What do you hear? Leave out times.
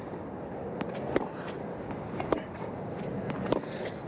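Tennis ball struck back and forth in a long baseline rally.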